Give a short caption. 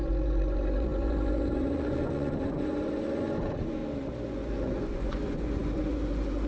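2014 Fiat 500L's 1.4-litre turbocharged four-cylinder, heard through its stock muffled exhaust right at the tailpipe.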